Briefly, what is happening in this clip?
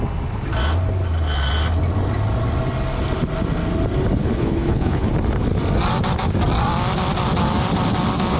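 Nissan 240SX S13 being driven hard.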